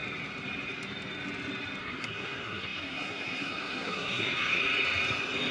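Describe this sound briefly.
Märklin HO model train, a circus train set, rolling past on metal track: a steady rumble and whir of wheels and motor.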